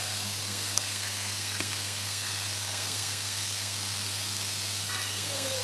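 Steady hiss of microphone and recording noise with a low hum under it, and a few small clicks near the start.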